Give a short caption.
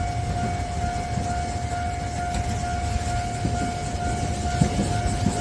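Kagoshima City tram running along the track, a whine from it falling in pitch as it passes. Later, a level-crossing warning signal sounds in a steady, repeating tone while a tram approaches.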